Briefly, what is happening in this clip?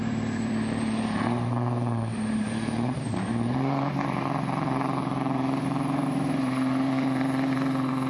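Semi truck's diesel engine working hard under load while pulling a sled, with a high turbo whistle climbing and holding.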